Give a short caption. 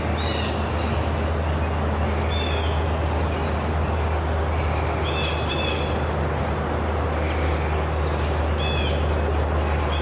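Steady high-pitched drone of a late-summer woodland insect chorus of crickets.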